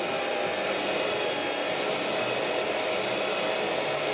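Electric hand mixer running steadily with a constant motor whine, its twin beaters whipping heavy cream and condensed milk.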